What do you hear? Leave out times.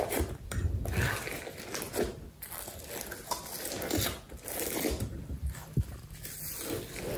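Glossy slime being pressed, folded and pulled apart by hand, mixed with clay and foam beads, giving irregular sticky crackles, pops and tearing sounds.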